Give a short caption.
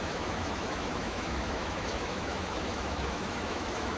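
Heavy rain falling on corrugated metal roofs and pouring off the eaves: a steady, dense hiss that does not let up.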